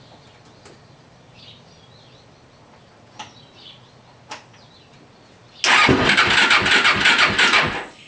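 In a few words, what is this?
ATV engine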